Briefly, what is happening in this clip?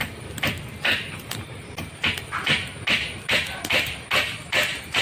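Hammer driving nails into rough wooden poles.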